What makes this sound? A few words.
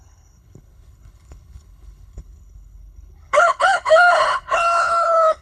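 rooster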